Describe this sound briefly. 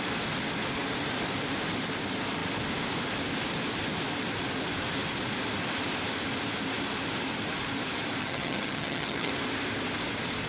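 Steady rush of wind and wheel-on-rail running noise from an electric-hauled passenger train heard at an open carriage window.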